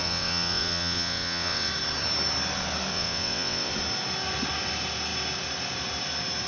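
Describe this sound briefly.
E-flite Blade 400 collective-pitch electric RC helicopter hovering: a steady high-pitched motor and gear whine over rotor noise.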